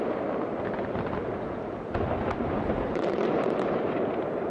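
Aerial fireworks display: continuous crackling with sharp bangs about two seconds in, then a loud cluster of rapid reports around the three-second mark.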